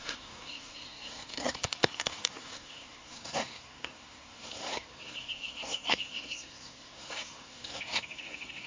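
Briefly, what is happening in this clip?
Carbon-steel blade of an LT Wright Native Survival Knife shaving curls off a dry stick to make a feather stick: irregular short, crisp scraping strokes, sometimes two or three in quick succession. An insect trills briefly several times behind it.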